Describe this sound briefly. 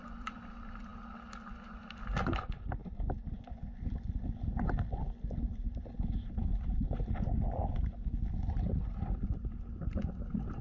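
Underwater ambience picked up by a submerged camera.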